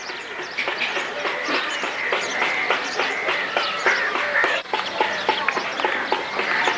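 A chorus of many small birds chirping and twittering in quick, short calls, with a faint background hum.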